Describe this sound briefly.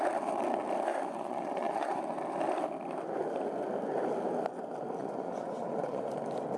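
Skateboard wheels rolling over an asphalt path, a steady rough rumble.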